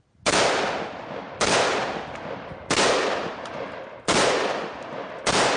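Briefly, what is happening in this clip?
A 10.5-inch AR-15 pistol firing 5.56 ammunition semi-automatically.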